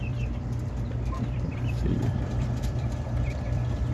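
Coturnix quails giving a few short, soft chirps here and there, over a steady low hum.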